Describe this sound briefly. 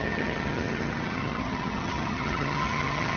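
Vehicle engine running: a low rumble heard from inside a moving vehicle.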